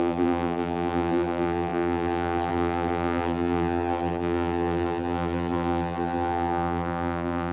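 TGV high-speed train's power car moving past close by: a steady rumble with a constant whine over it, easing slightly near the end as it draws away.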